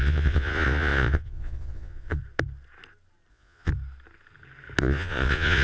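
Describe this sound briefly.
Telemark ski sliding over snow, heard from a camera fixed to the ski: long stretches of rushing, scraping hiss with a deep rumble, broken by several short pauses when the ski stops.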